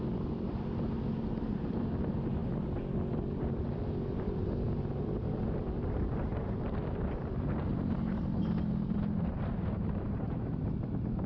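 Yamaha Aerox scooter's single-cylinder engine running hard at steady speed on a top-speed run through its aftermarket RS8 V3 CVT pulley set, with wind buffeting the microphone. The engine note dips slightly about eight seconds in, then picks up again.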